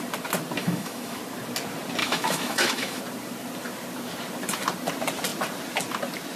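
A cat's claws scrabbling and scratching against a wooden shelf unit as it hangs from the top edge and struggles to pull itself up: faint, irregular clicks and scrapes, the loudest a little before three seconds in.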